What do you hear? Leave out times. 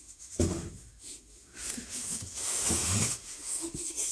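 Clear plastic wrapping crinkling and rustling in irregular bursts, with the cardboard box scraping and bumping, as a wrapped vacuum cleaner is handled and lifted out of its box.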